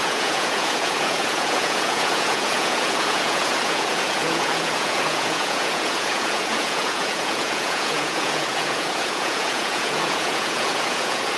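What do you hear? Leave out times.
Steady rain falling, an even hiss that doesn't let up.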